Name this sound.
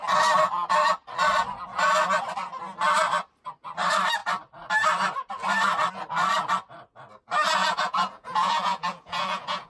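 goose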